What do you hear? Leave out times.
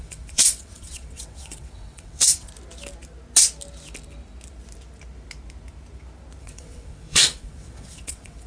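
Small plastic toy pistol being handled, loaded and cocked.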